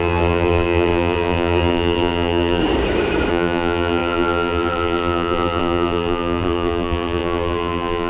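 R160 subway train running in the tunnel, its steel wheels squealing on the rails in several long, high tones that slowly shift in pitch over a steady rumble. The sound fades gradually toward the end.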